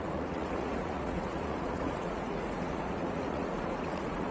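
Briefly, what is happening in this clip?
Mountain river flowing: a steady, even rush of water.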